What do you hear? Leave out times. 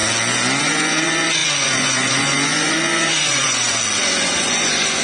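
Small two-stroke engine of a Maruyama 23cc brush cutter running and revving up and down.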